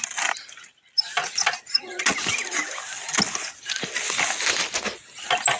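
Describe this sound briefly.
Manual clamshell post-hole digger being driven into the ground again and again, its metal blades striking and clinking in stony soil while a fence-post hole is dug.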